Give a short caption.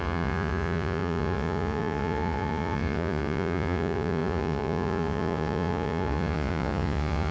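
2005 Kawasaki ZX-6R's inline-four engine at highway speed under a wind rush.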